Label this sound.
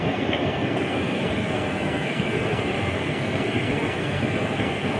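hammer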